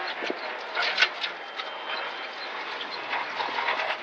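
Renault Clio Rally4 rally car heard from inside the cabin, with engine and road noise, as it slows for a very tight bend. There is a sharp knock about a second in, and the sound drops in level as the car comes off the throttle.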